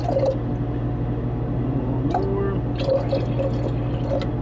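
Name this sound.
liquid pouring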